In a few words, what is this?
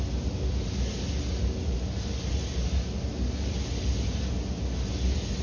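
spray gun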